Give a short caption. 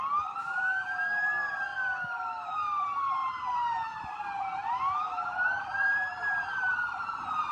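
Emergency-vehicle siren wailing.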